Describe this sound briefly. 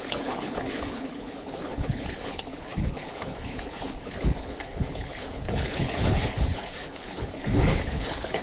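Wind rushing over the microphone and tyres rolling on a dirt trail as a BMC Twostroke hardtail mountain bike is ridden at speed. Several heavy thumps and rattles come as the bike hits bumps along the way.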